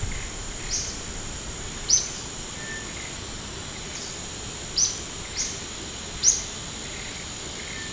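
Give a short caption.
Outdoor ambience: a steady high insect drone.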